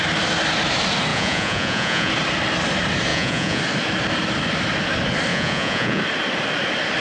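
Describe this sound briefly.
Boeing 787-8 Dreamliner's twin GEnx turbofan engines running at low taxi power as the airliner taxis past: a steady jet whine over a constant rush of engine noise, with no spool-up.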